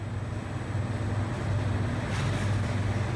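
Steady low machine hum from an EOS M290 laser powder-bed fusion metal 3D printer running.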